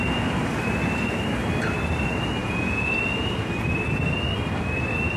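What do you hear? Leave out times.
Urban street ambience of low traffic rumble.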